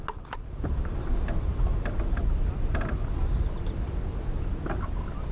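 A few sharp knocks on a small boat, then a low steady rumble with faint ticks as the boat is backed up.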